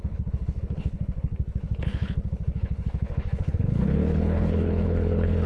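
Honda Giorno 160 scooter's single-cylinder engine running at low speed with an even pulsing beat. About four seconds in it opens up: the note rises and then holds steady as the scooter accelerates.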